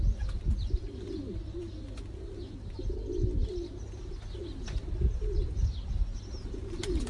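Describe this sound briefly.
Domestic pigeons cooing over and over, short low rolling calls one after another.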